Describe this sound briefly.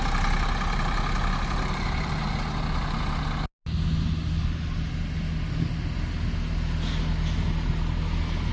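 Bus diesel engine running as the bus pulls away, with a higher whine over the engine note.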